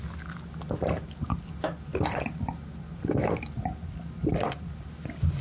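Close-miked gulps of a drink swallowed from a glass: a run of separate wet swallows, roughly one or two a second.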